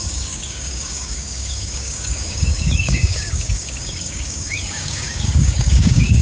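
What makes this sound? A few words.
hippopotamus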